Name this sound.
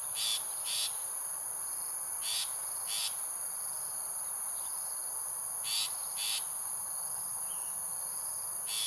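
shrike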